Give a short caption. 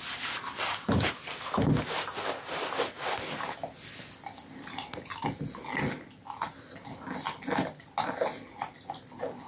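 Alabai puppy chewing and gnawing raw meat: repeated wet chewing clicks and crunches.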